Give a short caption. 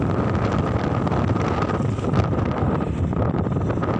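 Wind buffeting the microphone of a phone carried on a moving motorcycle, a loud steady rush over the running engine and road noise, with a faint steady whine underneath.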